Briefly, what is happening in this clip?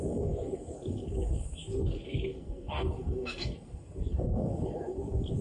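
Wild birds chirping and calling over and over in the bush.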